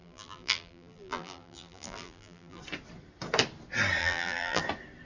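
Handling noises in a small kitchen: a few scattered clicks and knocks, then a louder scraping, rustling sound for about a second about three and a half seconds in, cut off by a sharp click.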